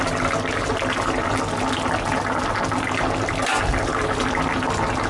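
Curry gravy with fish dumplings boiling in a wok: a steady bubbling full of small pops and gurgles. One sharper click comes about two-thirds of the way through.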